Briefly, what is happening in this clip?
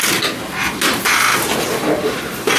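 Low conversation around a meeting table in a small room, mixed with papers rustling and being handled, and a few light knocks.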